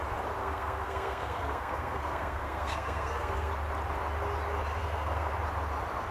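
Steady outdoor background: an even rushing noise with a low rumble underneath and faint, brief bird calls, plus a single click about two and a half seconds in. The feeding swan itself makes no clear sound.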